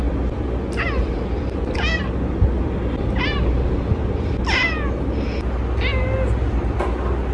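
Domestic cat giving a string of about seven short, high meows, each falling in pitch, roughly a second apart. A steady low hum runs underneath, and the sound cuts off suddenly near the end.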